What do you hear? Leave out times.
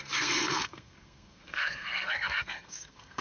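A mailed package being torn open by hand.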